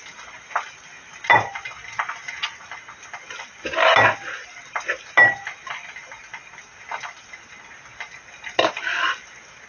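Kitchen utensil and frying pan knocking and scraping as kimchi fried rice is scooped out of the pan onto a plate: four louder knocks, about two, four and a half, nearly five and a half and eight and a half seconds in, with lighter ticks and scrapes between.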